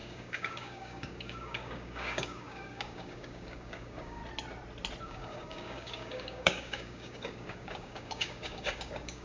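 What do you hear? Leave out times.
Pizza cutter wheel rolling through baked naan flatbread on a wooden cutting board, making a run of small irregular crackles and clicks as the crust breaks.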